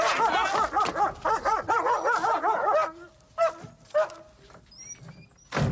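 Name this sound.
dog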